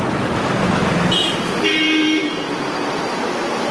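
Road traffic noise with a vehicle horn tooting briefly twice, the longer toot about two seconds in.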